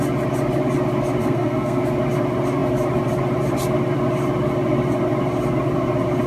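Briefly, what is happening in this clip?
A steady mechanical hum with a few fixed tones that holds level throughout.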